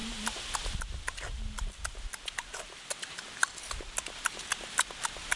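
A short hummed "mmm" at the start, then irregular sharp clicks, several a second, of a mouth chewing and smacking on crunchy cooked shrimp.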